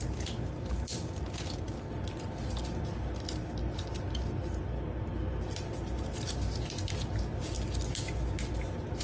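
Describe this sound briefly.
Plastic heat shrink tubing being peeled off a four-cell 18650 battery pack by hand.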